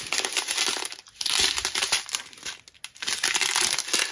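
Clear plastic strip of sealed diamond-painting drill bags crinkling as it is handled, in irregular crackles with brief pauses about a second and three seconds in.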